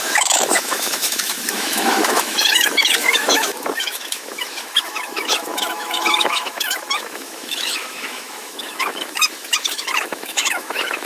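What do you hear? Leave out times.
Irregular metallic clicks and clinks of a socket wrench on an extension bar turning nuts onto the studs of a truck differential housing.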